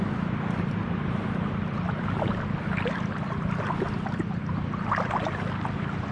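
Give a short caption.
Shallow seawater lapping and gurgling along a rocky shore.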